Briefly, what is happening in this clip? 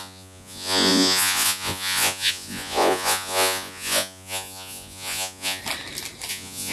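Plastic packaging being torn open and crinkled by hand, in short scattered rustles.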